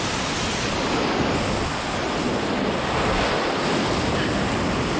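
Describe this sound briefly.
Loud, continuous rush of high-water whitewater rapids, heard close up from the kayak as it runs the drops.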